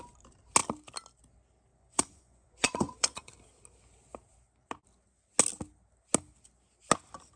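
Hatchet splitting dry boards into kindling on a log chopping block, with a dozen or so sharp, irregular wooden knocks, along with split sticks clattering against one another as they are moved onto the pile.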